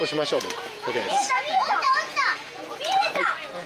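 Young children talking and calling out in high voices, overlapping chatter.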